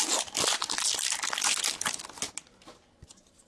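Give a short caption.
Foil wrappers of hockey card packs crinkling and tearing as the packs are ripped open by hand. This comes in two spells.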